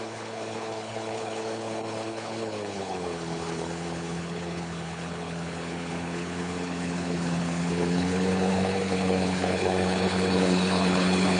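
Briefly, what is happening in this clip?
Outboard motor with a water-jet drive running hard as it pushes an inflatable boat upstream through shallow rapids.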